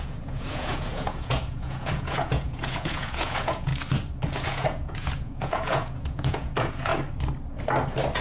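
A cardboard box of hockey card packs being opened and its wrapped packs pulled out and stacked by hand: irregular rustling, crinkling and light taps.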